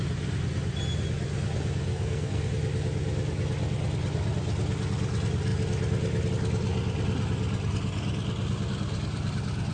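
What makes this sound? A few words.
aircraft engine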